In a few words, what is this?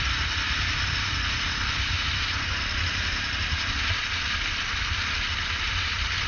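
go-kart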